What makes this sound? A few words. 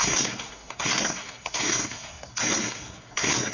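edger engine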